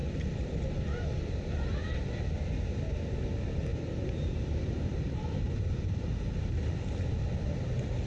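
Steady low rush of moving floodwater, mixed with the splashing of sandalled feet wading through ankle-deep muddy water.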